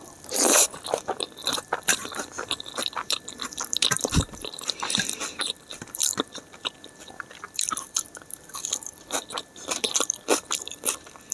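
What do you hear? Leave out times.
Close-miked chewing of a mouthful of rice mixed with crumbled papad, with irregular crisp crunches, a few much louder than the rest.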